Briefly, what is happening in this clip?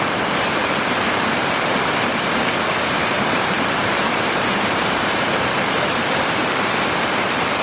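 Steady rush of river water, a loud even hiss.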